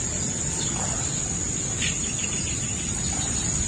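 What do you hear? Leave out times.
Steady high-pitched insect trill, of crickets or similar, over a constant low rumble, with a few brief faint chirps of birds.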